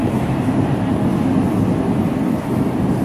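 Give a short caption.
Shopping cart rolling across a store floor, a steady loud rumble and rattle of its wheels and frame that runs on without a break.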